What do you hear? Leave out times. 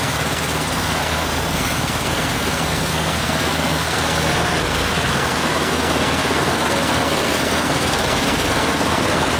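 Sikorsky Black Hawk helicopter hovering.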